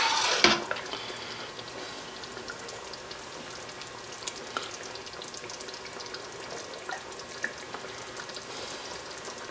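A ladle of thick meat sauce pouring and plopping onto a plate of fettuccine in the first second. This is followed by faint scrapes and a few small clicks as the metal ladle spreads the sauce on the plate.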